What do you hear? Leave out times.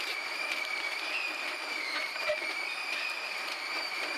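An inkjet date-coding printer and its belt conveyor running steadily.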